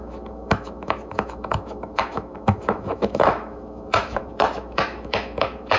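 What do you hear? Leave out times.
Rainbow silicone pop-it fidget toy's bubbles being pressed in one after another.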